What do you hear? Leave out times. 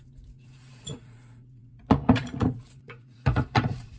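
Kitchen handling sounds.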